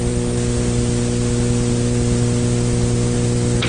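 Steady electrical mains hum with faint background hiss. A single brief click comes near the end.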